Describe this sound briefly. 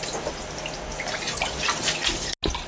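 Knife scraping and working over a whole striped jack (shima-aji) on a wooden cutting board, giving irregular short, wet, scratchy clicks.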